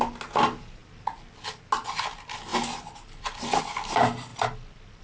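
Light clicks, knocks and scrapes of kitchen utensils and containers being handled, a spoon and spice pots made ready to season a bowl of yogurt. There are several short, separate strikes with quieter scraping between them.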